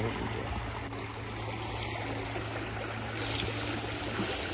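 Small creek running over rocks, a steady rush and trickle of water that swells a little about three and a half seconds in.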